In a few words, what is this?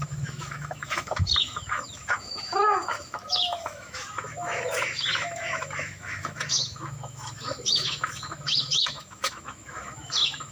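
birds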